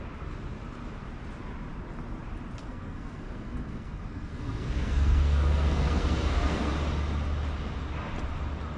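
A motor vehicle passes close by: a low engine and tyre rumble swells quickly about halfway through, then fades away over a few seconds, over faint street background.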